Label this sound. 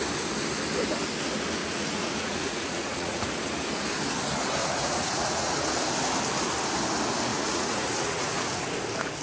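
river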